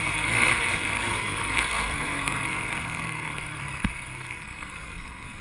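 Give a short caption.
Racing ATV engine running hard on a dirt trail, its revs rising and falling with the throttle.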